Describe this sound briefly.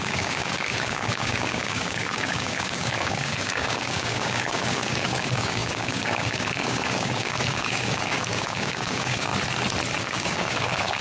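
Steady, dense patter of water drops, like light rain falling on leaves and shallow water, full of fine crackling ticks.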